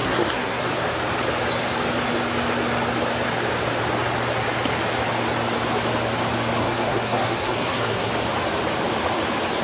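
Steady rush of stream water flowing over stones.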